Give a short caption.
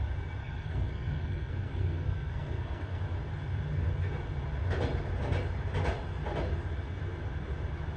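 Passenger train running on desert track, heard from inside the carriage: a steady low rumble of wheels on rails.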